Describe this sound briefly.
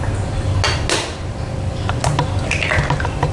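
Eggs being cracked open with a metal spoon over a glass bowl: a series of sharp taps and clicks as the spoon strikes the shells, with short crackling bursts as the shells are broken and pulled apart.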